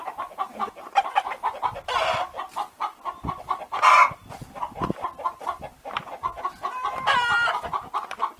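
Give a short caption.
A flock of hens clucking, rapid and steady.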